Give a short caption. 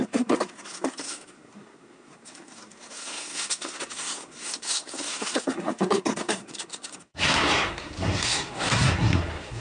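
A large sheet of thin bamboo paper rustling and crackling in short, scattered bursts of handling noise as it is lifted, swung over a wooden lattice window frame and smoothed flat.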